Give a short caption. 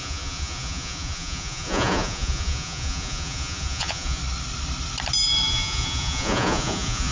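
35-year-old Bryant gas furnace running with its burners lit: a steady low rumble.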